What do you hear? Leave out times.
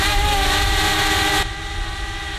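DJI Mavic Mini drone hovering overhead, its propellers making a steady whine of several pitches over a low rumble.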